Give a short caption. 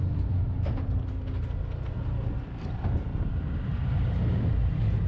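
Twin Suzuki 250 four-stroke V6 outboard motors running hard with the boat under way, under a heavy rush of wind and water, with a few sharp knocks. The left engine is said not to rev up fully.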